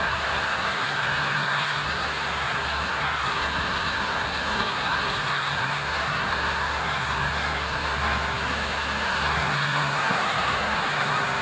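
Steady low drone of a diesel train's engine running, with no change in pitch and no separate knocks or clicks.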